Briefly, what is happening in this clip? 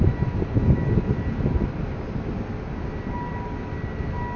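Low, steady rumble of a container port.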